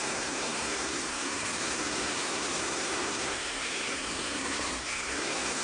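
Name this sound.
ambient noise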